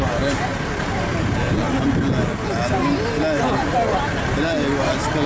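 A man speaking into a handheld microphone, over steady low background noise.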